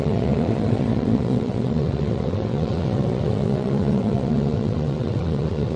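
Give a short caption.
A steady low rumble with a faint hum in it.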